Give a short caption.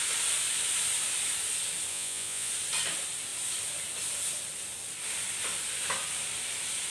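Chicken pieces and whole spices sizzling in a pot while being stirred and sautéed with a wooden spatula. The sizzle is a steady hiss.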